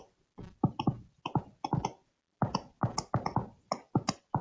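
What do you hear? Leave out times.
Pen stylus tip tapping and clicking on a tablet screen during handwriting.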